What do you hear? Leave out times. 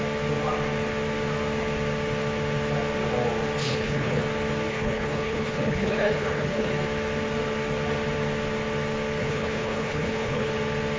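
Steady electrical hum of several fixed tones over faint background hiss, with no other activity.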